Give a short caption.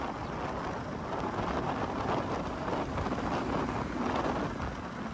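Wind buffeting the microphone.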